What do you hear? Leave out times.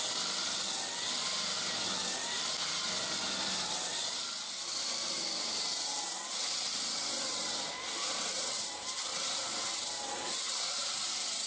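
Corded variable-speed sander/polisher with a coarse 36-grit fibre resin disc grinding bare sheet metal over a glued patch panel seam: a steady grinding hiss with a wavering motor whine, the prep before body filler.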